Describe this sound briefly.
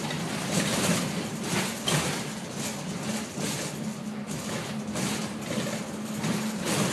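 Inside a TransBus Dart SLF single-deck bus under way: the rear-mounted diesel engine runs with a steady drone, and the body and fittings give frequent short rattles over the road noise.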